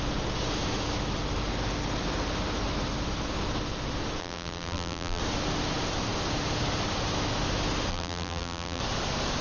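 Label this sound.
processing machinery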